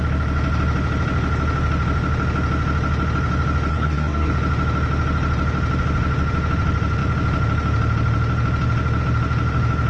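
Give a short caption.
Hino truck's diesel engine idling steadily, with a constant high whistle and hiss over it as the brake air lines are purged of the moisture that froze in them.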